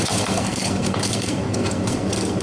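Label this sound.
aluminium foil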